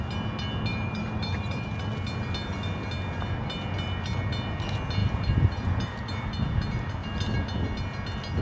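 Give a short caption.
Railroad grade-crossing warning bell ringing steadily, with a low steady hum from a diesel train approaching in the distance underneath.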